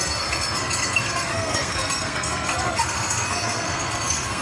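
A flock of sheep bleating: about three short, arched calls, with faint bells clinking among them over a steady low rumble.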